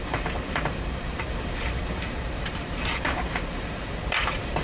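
Irregular light clicks and taps from handling a vintage radio's power cord and plug, about eight in all. The sharpest come about three and four seconds in.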